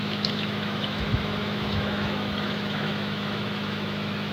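Steady hum and whoosh of a small electric fan running, with a faint knock about a second in.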